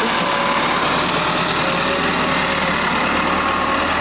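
Massey Ferguson 385 tractor's diesel engine running steadily as it pulls a loaded trolley.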